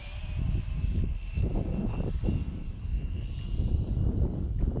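Brushless electric RC car on a speed run, its motor a steady high-pitched whine, over heavy wind rumble on the microphone.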